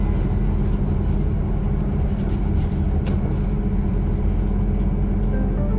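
Scania articulated city bus heard from inside the passenger cabin: a steady, low diesel engine drone, with a few light clicks about two and a half seconds in.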